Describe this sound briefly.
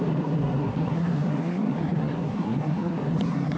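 Steady cabin noise inside an Airbus A321 on final approach with flaps extended: air rushing past the fuselage and the engines running, a deep even rumble with a faint steady hum over it.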